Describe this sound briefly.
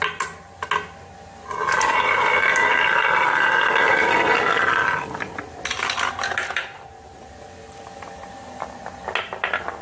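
Glass marbles rolling down wooden marble-run tracks, including a carved wavy ramp.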